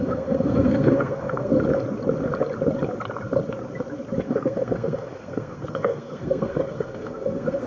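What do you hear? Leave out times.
A scuba diver's regulator breathing underwater.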